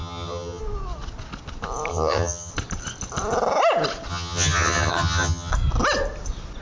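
A dog barking in several short, pitched barks a second or so apart, the loudest about three and a half seconds in, with a growl in them.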